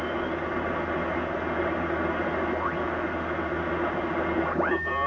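Yaesu FTdx1200 HF transceiver's speaker hissing with 80-metre band static as the tuning dial is swept across the band, with short sliding whistles as it passes signals. Near the end a station comes in as a steady heterodyne whistle with garbled, off-tune voice.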